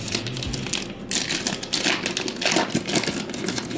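Foil wrapper of a 2020 Panini Prizm football card pack being torn open and crinkled by hand: a run of irregular crackles, busiest from about one and a half seconds in.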